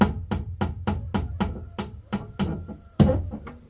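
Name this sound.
hammer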